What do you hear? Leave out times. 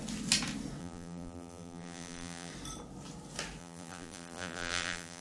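Small terracotta bonsai pot being handled.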